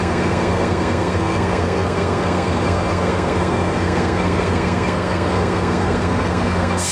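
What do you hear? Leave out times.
MARC MP36PH-3C diesel locomotive standing with its engine running at a steady, unchanging drone.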